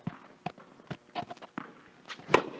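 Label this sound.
tennis racket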